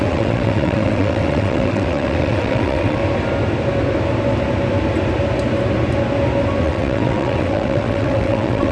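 Loud, steady machinery drone with a constant hum, the background noise of an industrial plant.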